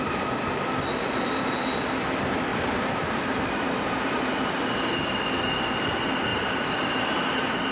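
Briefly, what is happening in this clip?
An E500-series electric locomotive and a long rake of push-pull passenger coaches rolling slowly past at close range.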